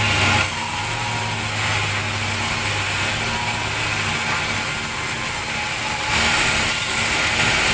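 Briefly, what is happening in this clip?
Sawmill band saw running with a loud, steady drone and hiss as its blade cuts through a thick log slab pushed into it by hand.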